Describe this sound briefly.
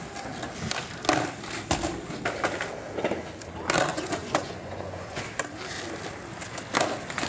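Skateboards on a skatepark's flat ground.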